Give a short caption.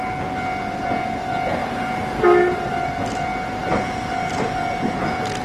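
Hankai Tramway streetcars running over a tram diamond crossing: the wheels clack again and again over the crossing gaps under a steady high whine.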